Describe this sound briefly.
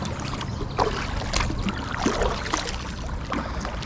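Water splashing against a plastic kayak hull with small irregular knocks and clicks of gear being handled, over a steady low hum.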